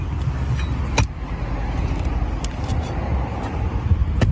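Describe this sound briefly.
Digging at a tree root with a hand tool: sharp knocks.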